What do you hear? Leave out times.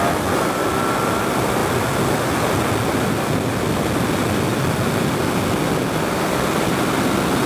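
Suzuki SV650S motorcycle at speed: steady wind rush over the camera microphone.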